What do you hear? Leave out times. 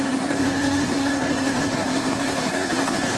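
Class 56 diesel-electric locomotive's Ruston-Paxman 16-cylinder engine working hard as it moves off with a heavy loaded log train, a steady drone whose pitch rises slowly as the train gathers speed.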